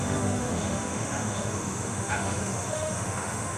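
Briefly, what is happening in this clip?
Steady high-pitched insect chorus over the low hum of diesel railcars idling at the platform, with a few short chirps.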